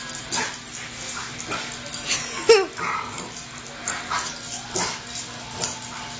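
Dog and cat play-fighting: a run of short scuffles and knocks with the dog's whimpers and yips, the loudest a brief wavering cry about two and a half seconds in.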